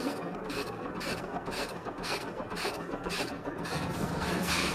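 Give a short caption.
Narrow-gauge steam locomotive running, a steady hiss and rattle of steam and motion.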